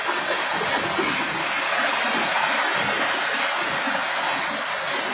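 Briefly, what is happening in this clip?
Freight train of intermodal cars rolling past, a steady noise of wheels on the rails.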